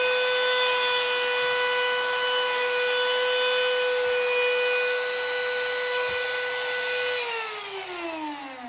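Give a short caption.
Router in a binding-channel jig switched on.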